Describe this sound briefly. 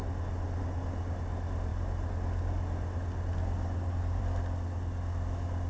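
Passenger ferry's engine running with a steady low drone, heard from inside the cabin.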